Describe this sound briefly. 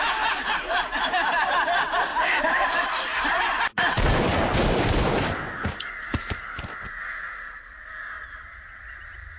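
Several men laughing loudly and at length.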